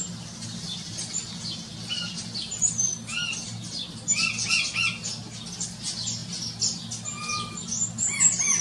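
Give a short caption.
Flock of house sparrows chirping.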